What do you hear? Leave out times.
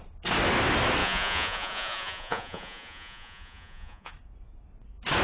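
Corded electric impact wrench spinning lug nuts off a wheel.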